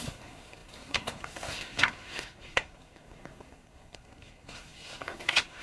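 Pages of a hardcover picture book being turned by hand: several soft paper swishes and crisp flicks, the loudest about one and a half seconds in.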